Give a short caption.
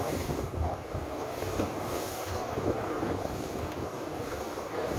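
Long-tail boat under way on a river: its engine runs steadily beneath wind buffeting the microphone and water rushing past the hull, with gusts of hiss now and then.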